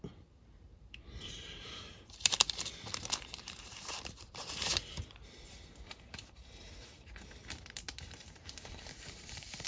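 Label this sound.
plastic bag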